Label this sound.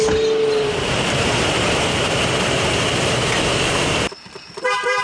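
car horn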